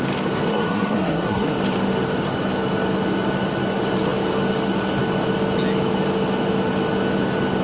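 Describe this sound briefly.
Steady drone of a Boeing 737-800's CFM56-7B jet engines at low power, heard inside the passenger cabin.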